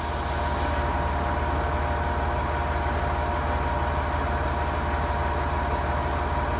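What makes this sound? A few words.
truck engine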